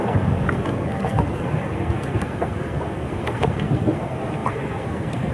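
Steady low rumble of wind and sea water around a small fishing boat, with light scattered clicks and taps.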